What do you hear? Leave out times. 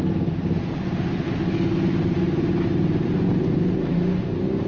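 Road traffic: a vehicle engine running with a steady low hum over road noise.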